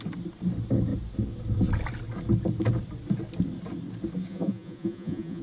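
Irregular knocks, thuds and rubbing on a kayak as a caught smallmouth bass is handled, lifted and held over a measuring board.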